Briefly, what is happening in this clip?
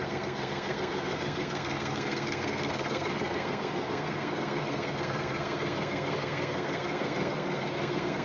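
Large engine running steadily under load.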